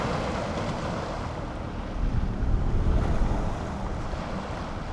Zhongzheng Rd., Tamsui Dist. - Waves and Traffic Sound
Wind, Waves, Traffic Sound
Sony PCM D50
4 April 2012, 07:20